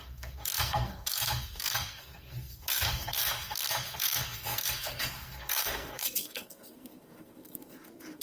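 Wrench turning a fitting off an outboard's VRO oil-injection pump: a run of short ratcheting clicks, about two a second, stopping about six seconds in.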